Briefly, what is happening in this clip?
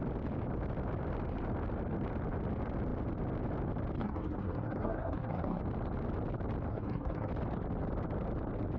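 Steady wind rush buffeting the microphone of a motorcycle-mounted GoPro, with the motorcycle's running noise, while riding along a wet road.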